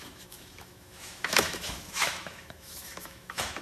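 A few light clicks and knocks of hand-handled metal parts and tools in an open engine bay, spread across the few seconds, over a faint steady low hum.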